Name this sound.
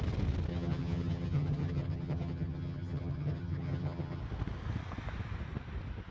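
car road noise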